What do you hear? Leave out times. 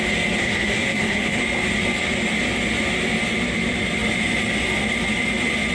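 Steady drone of workshop machinery with several humming tones and a high whine.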